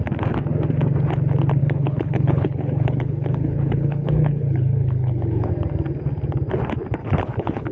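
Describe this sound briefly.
Yamaha Vega underbone motorcycle's single-cylinder four-stroke engine running under load while ridden on a rough dirt track, its pitch shifting in steps as the throttle and gears change.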